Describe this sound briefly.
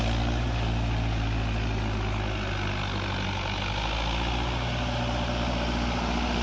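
Tractor engine running under load as the tractor's iron cage wheels churn through a flooded paddy field, puddling the mud.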